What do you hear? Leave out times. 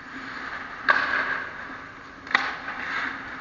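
Ice hockey play on the rink: skate blades scraping the ice in short hissy strokes, with several sharp clacks of sticks or puck.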